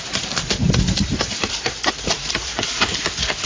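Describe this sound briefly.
A hand digging tool striking and scraping into hard, dry earth, over and over, with many sharp knocks and crumbling clods of dirt.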